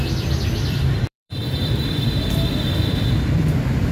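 Outdoor city ambience: a steady low rumble of traffic with birds chirping over it. The sound drops out for a moment just under one and a half seconds in.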